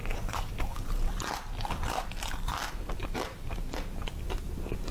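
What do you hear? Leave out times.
Close-miked biting and chewing of giant twisted swirl candy lollipops, with many irregular sharp wet mouth clicks and crackles throughout.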